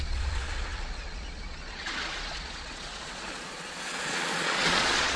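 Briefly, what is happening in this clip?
Small sea waves breaking and washing up a pebble shore in repeated surges.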